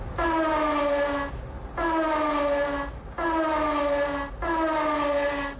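Train horn sounding four long blasts, each about a second long and sliding slightly down in pitch, over a steady low rumble.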